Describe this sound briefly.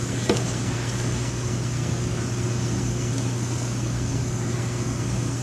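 Steady low mechanical hum of background equipment.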